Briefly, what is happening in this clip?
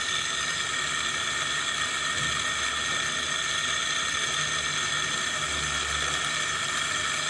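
Small electric motor spinning a spindle to wind fine heater wire onto a spool: a steady whine made of several high tones over an uneven low hum.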